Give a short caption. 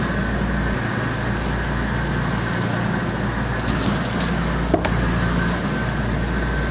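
Steady rushing noise and low hum of kitchen machinery.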